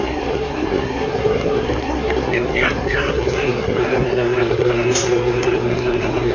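Steady mechanical room hum, like a fan or air conditioner, with a few faint, short, high squeaks about two to two and a half seconds in and a single sharp click a little past the middle.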